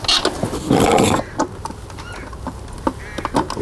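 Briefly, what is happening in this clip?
Scattered clicks and knocks.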